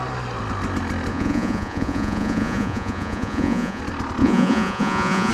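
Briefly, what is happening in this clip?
Husqvarna TE300i fuel-injected two-stroke enduro engine pulling the bike at low speed, its revs rising and falling in short blips.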